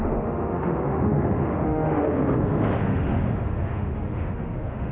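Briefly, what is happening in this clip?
Steady low rumbling roar of a jet crash fireball burning, with no single sharp blast.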